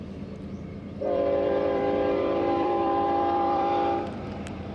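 Air horn of a GE ES44AC diesel locomotive sounding one long blast of about three seconds, a chord of several steady notes, starting about a second in: a warning blown at a whistle post for the grade crossing ahead. Under it runs the steady low rumble of the approaching train.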